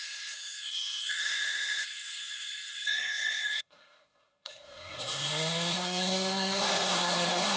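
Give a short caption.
Bosch trim router running as it cuts the edge of a hardwood end-grain cutting board: a steady high whine that shifts in pitch a few times.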